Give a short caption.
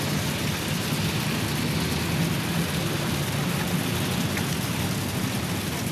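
Steady rain falling on wet pavement and splashing into a puddle, with a low rumble underneath.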